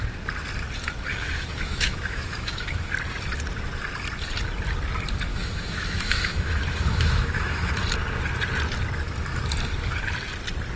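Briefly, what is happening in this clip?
Double-bladed kayak paddle strokes dipping in and pulling through flat river water, with water running off the blades and along the kayak's hull. A low wind rumble sits underneath, with scattered small splashes and ticks.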